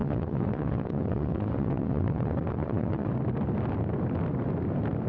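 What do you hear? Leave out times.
Steady wind rush over the microphone of a moving car, with the car's road and tyre noise underneath.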